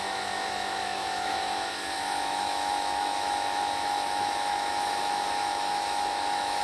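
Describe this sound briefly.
Portable high-pressure washer running steadily, its pump motor giving a steady whine under the hiss of water jetting from the spray gun into a ceiling cassette air conditioner during evaporator cleaning.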